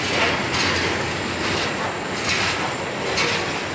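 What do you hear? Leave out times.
Freight train's covered hopper cars rolling steadily past, their steel wheels clattering and clicking on the rails.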